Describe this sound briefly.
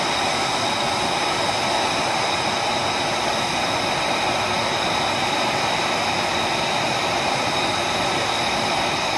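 F-35B's Pratt & Whitney F135 turbofan idling on the ground: a steady jet rush with several high whining tones.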